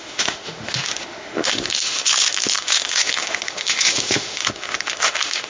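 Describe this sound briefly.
Topps baseball cards being flipped and slid past one another by hand, a dry crackly rustle full of small clicks.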